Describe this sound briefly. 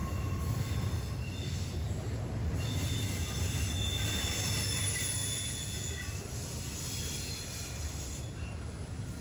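A train rolling past with a steady low rumble, its wheels squealing on and off in high, thin tones.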